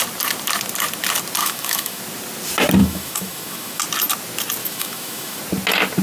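Cheap plastic-ratchet screwdriver clicking in a quick run as screws are backed out of a metal air-pump body, followed by scattered faint clicks and two louder knocks about three seconds apart.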